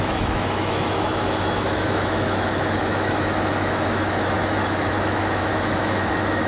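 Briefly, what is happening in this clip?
Wirtgen 2100 DCR cold milling machine at work: its diesel engine running steadily under load while the cutting drum grinds up the road surface. A loud, continuous mechanical din with a constant low hum.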